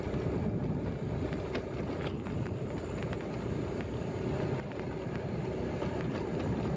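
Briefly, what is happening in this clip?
Motorcycle riding along a rough dirt track: steady engine and wind noise on the microphone, with scattered knocks and rattles from the bumpy ground.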